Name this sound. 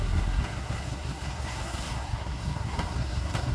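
dump truck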